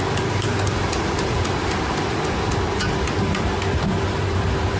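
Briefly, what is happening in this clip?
Steady mechanical hum with a constant tone, over faint quick ticks of a knife slicing peeled melon held in a gloved hand, the pieces dropping into a steel bowl.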